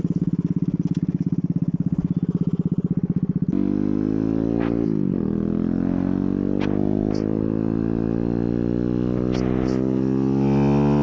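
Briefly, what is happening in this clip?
Kawasaki Z125 Pro's 125 cc single-cylinder four-stroke engine through an aftermarket exhaust, heard while riding.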